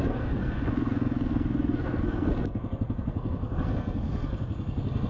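Dirt bike engine running as it is ridden, rising a little in pitch and strength. It cuts off sharply partway through, and a slower, evenly pulsing engine putter follows at low speed.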